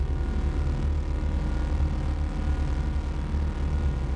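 Steady, deep rumbling drone with a low hum and layered held tones above it, the ominous ambient sound bed of a horror clip.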